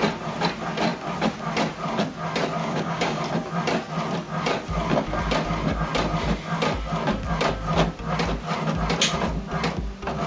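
HP DeskJet inkjet printer printing a colour page and feeding the sheet out into the tray: a dense run of quick mechanical ticks and whirs, with a low rumble joining about halfway through.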